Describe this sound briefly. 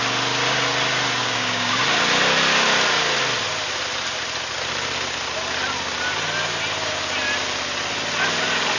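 Polaris RZR side-by-side's engine running and revving up and down as it crawls through a creek bed, its pitch rising and falling over a steady rush of noise.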